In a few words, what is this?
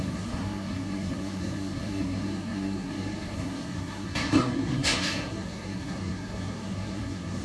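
animal call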